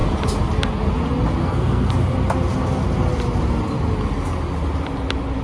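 Mitsubishi Fuso Aerostar city bus under way, heard from inside: a steady diesel engine and road rumble with a faint whine that rises and falls, and a few light rattles from the cabin.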